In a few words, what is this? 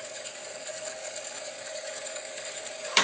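arcade viewer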